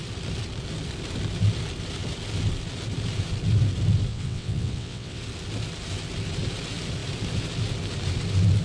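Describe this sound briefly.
Heavy cloudburst rain drumming on a moving car's windscreen and roof, heard from inside the cabin as a steady loud hiss.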